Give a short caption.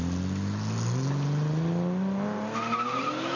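Several Japanese sports cars, Nissan 350Zs among them, pulling away one after another and accelerating past. Each engine note climbs in pitch, drops at a gear change and climbs again.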